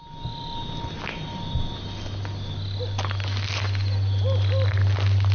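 Night-time insect chorus: a steady high-pitched trill of crickets fading in, with scattered short clicks and chirps. A low steady drone comes in about one and a half seconds in.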